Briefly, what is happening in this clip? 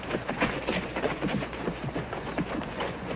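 Hoofbeats of several galloping horses.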